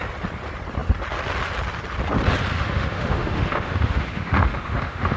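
Heavy surf from large storm waves on a big lake, a steady rushing with swells as waves break and wash up the beach, with wind rumbling on the microphone.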